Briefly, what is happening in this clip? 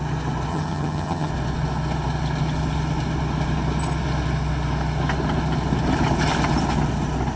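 Bulldozer's diesel engine running steadily while working, pulling harder in two long stretches, with a few short knocks.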